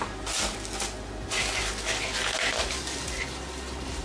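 A glass bowl of cut sweet potato being handled and moved: a few short knocks and rustles, the loudest about two and a half seconds in.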